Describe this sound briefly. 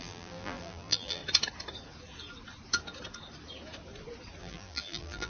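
Scattered metal clicks and clinks of hand tools and engine parts being handled while a rusty small two-stroke engine is taken apart.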